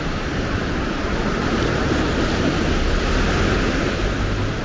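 Sea surf breaking and washing up the shore, one wave swelling louder about halfway through, with wind rumbling on the microphone.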